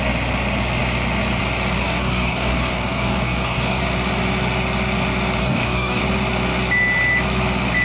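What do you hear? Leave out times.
Bawoo BSL350EX skid steer loader's diesel engine running steadily while the machine works.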